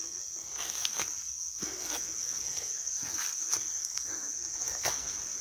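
Insects buzzing steadily at one high pitch, with scattered crunches and clicks of footsteps on dry leaf litter.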